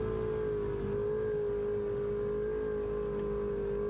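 Side-by-side UTV engine running at steady high revs as it pushes through deep water, with water rushing and splashing against the machine.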